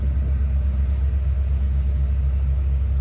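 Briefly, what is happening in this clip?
Car ferry's engines running at the quay: a loud, steady low drone.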